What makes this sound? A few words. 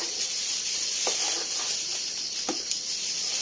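boiling pot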